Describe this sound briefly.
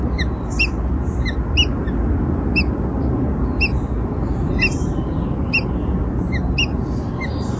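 Newly hatched American robin chicks peeping in the nest.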